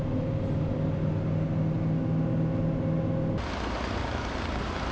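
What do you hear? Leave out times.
Tractor engine running steadily under heavy load at PTO speed, driving an eight-foot Farm King snowblower through heavy, wet snow. It is heard first from inside the cab as a steady hum.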